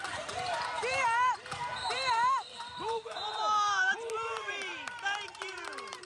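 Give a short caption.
Basketball being dribbled and sneakers squeaking on a hardwood court, with spectators' voices and shouts echoing in a large gym.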